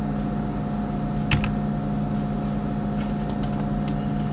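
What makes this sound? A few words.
mouse click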